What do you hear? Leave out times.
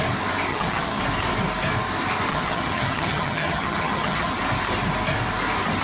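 Group of tea bag packing machines, including a C21DX ultrasonic pyramid tea bag machine, running continuously. The sound is a steady mechanical clatter of many quick small clicks over a hiss.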